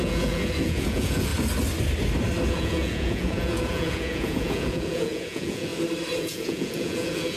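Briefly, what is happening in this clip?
CSX freight train's coal hopper cars rolling past: a continuous rumble of steel wheels on rail that swells and dips as the wheel sets go by, with a steady tone over it.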